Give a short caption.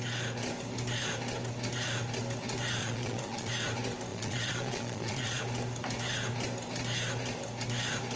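Atlas metal shaper cutting: the ram strokes back and forth in a regular, even rhythm over a steady motor hum as the tool takes a 20-thousandths roughing cut, running smoothly and sounding pretty good.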